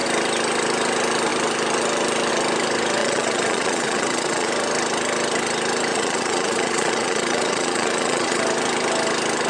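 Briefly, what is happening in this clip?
Small boat's engine running steadily at an even speed while under way on a river, with a rushing hiss over the engine note.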